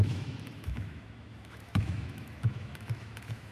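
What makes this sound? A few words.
floor thuds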